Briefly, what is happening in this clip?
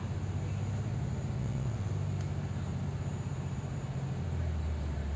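Inside a moving city bus: the bus's engine and drivetrain hum steadily with road noise.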